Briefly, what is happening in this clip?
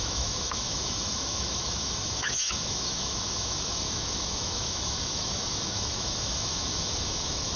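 Steady, high insect chorus, typical of summer crickets.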